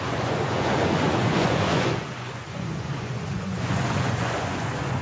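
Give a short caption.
Wind buffeting the microphone over the rush of water past the hull of a sailboat under sail, with no engine running.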